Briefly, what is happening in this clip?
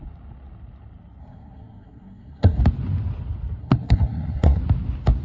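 A low rumble eases off.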